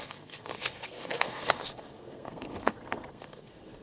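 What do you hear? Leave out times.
Papers rustling and being handled at a desk microphone, with scattered clicks and taps.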